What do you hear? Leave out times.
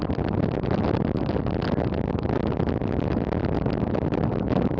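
Steady wind rumble on an action camera's microphone as a mountain bike coasts fast down a gravel track at about 25 km/h, with the tyres crunching and rattling over loose stones.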